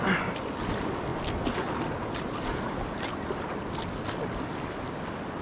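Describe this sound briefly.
River water rushing over rocks in a shallow rapid.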